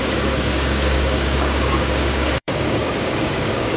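Diced potatoes frying in hot oil in a wok: a steady sizzling hiss, which cuts out briefly about two and a half seconds in.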